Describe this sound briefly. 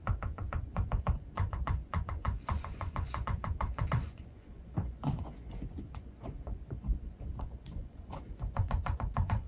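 Plastic keyboard stabilizers on a bare keyboard plate being pressed repeatedly by hand.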